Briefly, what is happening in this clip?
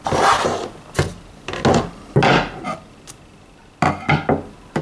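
Rummaging in a cardboard shipping box: repeated rustles and scrapes of packing and box, broken by sharp clicks and knocks of items being picked up and set down.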